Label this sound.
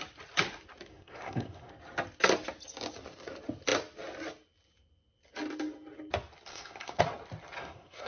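plastic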